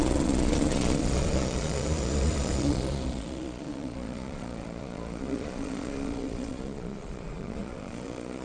Giudecca, Venezia - linea 2 redentore->palanca
venezia, linea 2 redentore->palanca